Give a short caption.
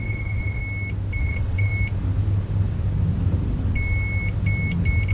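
Multimeter continuity beeper sounding across an RC receiver switch turned on, showing the switch conducts.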